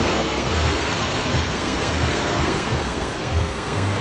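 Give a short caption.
Steady rush of breaking water in an artificial surf wave pool: a machine-made wave breaking and churning into whitewater across the pool.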